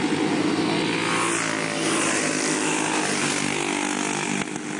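A pack of dirt-track racing karts running at speed and passing close by. Their small engines get louder over the first two seconds, then drop in pitch as they go past.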